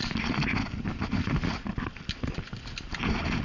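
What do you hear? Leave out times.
Footsteps crunching and rustling through dry leaf litter.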